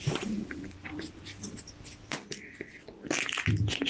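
Hands unwrapping a Kinder Surprise egg: faint rustling of the foil wrapper, a single sharp click about two seconds in, then louder crinkling near the end.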